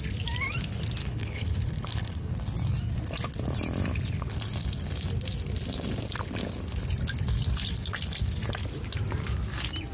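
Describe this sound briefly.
Water pouring and dripping onto a live catfish on wet concrete, with many small ticks and splashes.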